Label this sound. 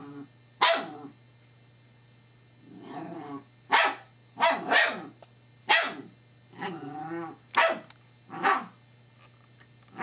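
dog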